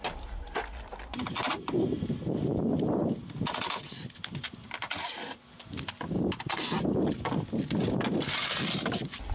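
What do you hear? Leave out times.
Irregular knocks, scrapes and footsteps on gravel as a plywood panel is handled and pulled away from a wooden frame.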